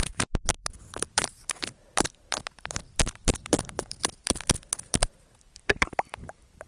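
ASMR mouth trigger: teeth biting and clicking on a small white stick held at the lips, making a rapid, irregular run of sharp clicks and crackles. The loudest burst comes just before half a second in.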